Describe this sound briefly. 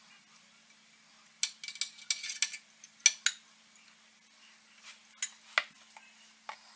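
A metal spoon and a glass bowl of chopped nuts clinking together.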